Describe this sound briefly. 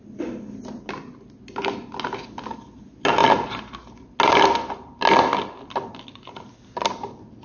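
Small plastic toys knocking and clattering on a hard tabletop as an Indian ringneck parrot pushes and picks at them with its beak.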